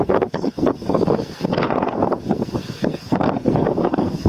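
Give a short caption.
Wind buffeting the microphone, a rough rumble that rises and falls in uneven gusts.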